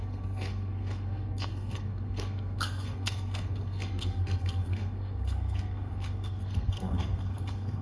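Close-up chewing of a big mouthful of green papaya salad: a steady run of short, crisp crunches and wet mouth clicks. A steady low hum sits underneath.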